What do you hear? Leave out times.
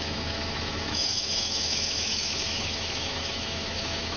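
Lathe running steadily with a hum and hiss as a drill bit bores the joint-pin hole in a spinning wooden pool cue end.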